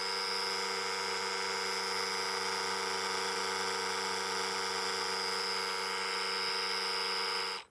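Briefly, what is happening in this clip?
The small electric air compressor built into a Stanley FatMax PowerIt 1000A jump starter runs with a steady hum while inflating a car tire.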